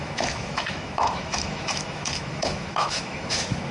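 Wooden pestle pounding a moist herb paste in a mortar, in a steady rhythm of about two to three dull strikes a second.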